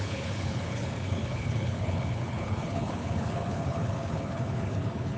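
SNCB AM80 'Break' electric multiple unit pulling out and accelerating away: a steady low rumble of wheels and running gear, with a whine that rises a little in pitch about halfway through.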